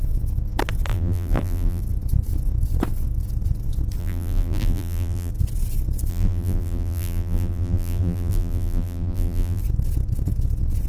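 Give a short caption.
Steady low rumble of a Scania K410 double-decker bus on the move, heard from inside the front of the bus.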